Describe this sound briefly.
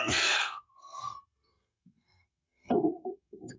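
Scattered clicks and knocks of hand work on a G37 convertible's top flap mechanism.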